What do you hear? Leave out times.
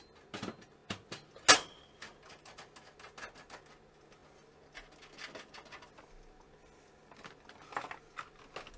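Hands working inside an open Apple Lisa computer's metal chassis: scattered clicks, taps and rustling as parts and cables are handled.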